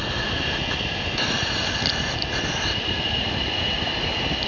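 F-16 cockpit noise in high-speed low-level flight: a steady rush of engine and airflow with a thin steady high whine over it, and a brief click near the end.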